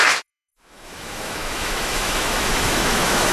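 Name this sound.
applause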